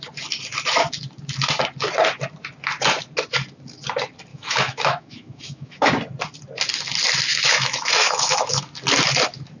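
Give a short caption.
Tearing and crinkling as a sealed Upper Deck SP Game Used hockey card box and its wrapper are ripped open by hand.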